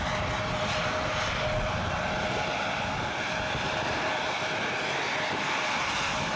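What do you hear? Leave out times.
Airliner engines running steadily with a whine that holds its pitch, under a dense rush of engine noise. Uneven low buffeting of strong wind on the microphone runs underneath.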